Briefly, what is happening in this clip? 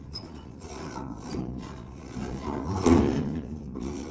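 Gas valve of a Dearborn gas heater being worked loose, metal parts rubbing and scraping.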